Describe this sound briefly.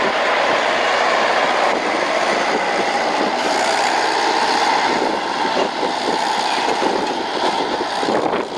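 Mahindra 475 DI tractor's diesel engine running steadily under load as it pulls a loaded trolley through mud, with wind noise on the microphone.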